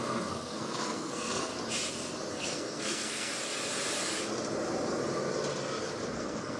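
Peterbilt semi truck's diesel engine idling, a steady low rumble, with a few hissing surges from about one and a half to four seconds in.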